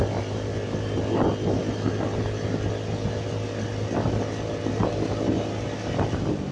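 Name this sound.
motorcycle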